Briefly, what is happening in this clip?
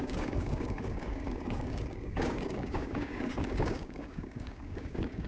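Mountain bike riding over a rocky trail.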